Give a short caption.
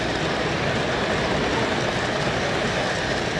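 Model passenger trains rolling past close by: a steady rumble and clatter of wheels on the track, over the din of a busy exhibition hall.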